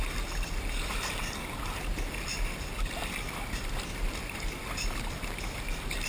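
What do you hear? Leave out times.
Kayak paddle strokes: the blades dipping into and splashing out of the water, with water washing along the hull, over a constant low rumble.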